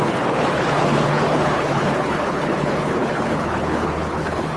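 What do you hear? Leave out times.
Land Rover Defender driving through shallow floodwater.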